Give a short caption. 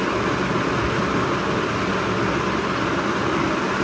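Steady rain falling outside, a continuous even wash of noise.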